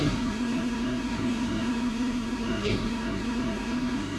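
Steady electrical mains hum, a low buzz with many overtones, in the lecture's sound system. Two brief vocal sounds from the speaker break in near the start and about three seconds in.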